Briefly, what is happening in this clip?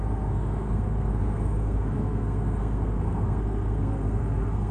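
Excursion boat's engine running steadily, a low even drone heard on board.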